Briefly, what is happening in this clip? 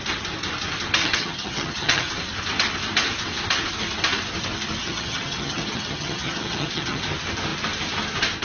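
Aging front-loading washing machine spinning out of control.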